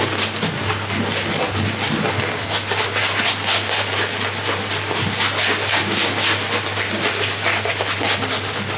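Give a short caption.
A shaving brush is lathering shaving cream onto a stubbled face: faint, quick, scratchy brushing strokes go on and on, over a low steady hum.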